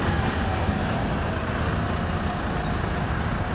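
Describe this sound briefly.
Busy city-street traffic noise.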